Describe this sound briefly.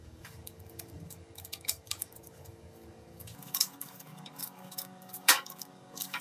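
Small metal clicks and taps of hammer-drill gearbox parts being handled, scattered irregularly.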